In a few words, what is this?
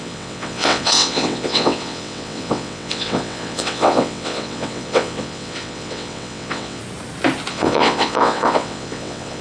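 screwdriver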